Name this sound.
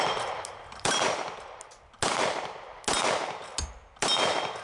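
pistol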